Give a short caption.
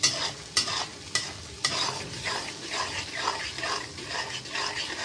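Steel spatula scraping and knocking around a karahi as a tomato masala with beef brain is stir-fried in oil, the masala sizzling under it.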